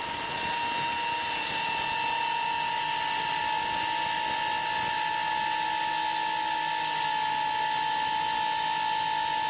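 Garuda 1080 toy quadcopter with two of its four propellers removed, its motors running at full throttle as a steady high-pitched whine. It stays on the floor, unable to lift off on only two propellers.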